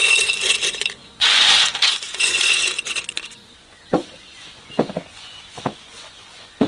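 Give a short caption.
Dried strawberry slices rustling and clinking against glass as handfuls are dropped into a glass jar.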